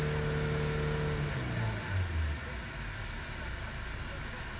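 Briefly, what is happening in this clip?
Hyundai Starex van engine idling in Park.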